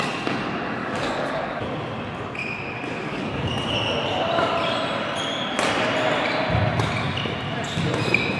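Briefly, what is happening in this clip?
Badminton doubles rally in a large sports hall: sharp racket strikes on the shuttlecock come at irregular intervals, with short high shoe squeaks on the court floor. Voices carry from the neighbouring courts.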